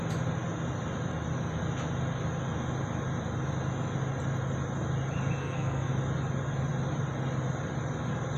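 Jet engines of a Boeing 777 running as the airliner rolls along the runway: a steady low rumble with hiss, the low drone easing a little about seven and a half seconds in.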